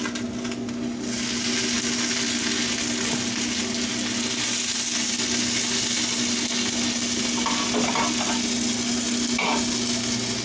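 Egg omelette frying in a small frying pan with a steady sizzle that grows louder about a second in. A metal spatula scrapes and clicks against the pan a few times as it lifts and turns the omelette, the sharpest click near the end.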